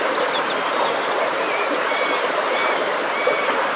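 Steady faint rush of a shallow forest stream, with a bird repeating short whistled notes from about half a second in.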